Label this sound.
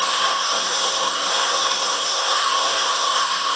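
air tool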